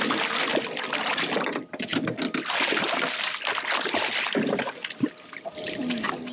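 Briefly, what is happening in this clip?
Water splashing and sloshing along a boat's hull as a hooked king mackerel thrashes at the surface alongside, with many short splashes.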